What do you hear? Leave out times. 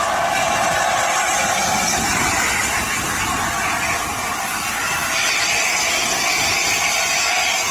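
LNER Class A4 Pacific steam locomotive letting off a steady hiss of steam.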